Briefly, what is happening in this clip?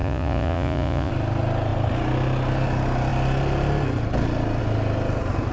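Single-cylinder engine of a Yamaha Raptor 700R sport quad fitted with an aftermarket Monster exhaust, running under way on a dirt trail. The pitch rises and falls several times as the throttle is opened and closed.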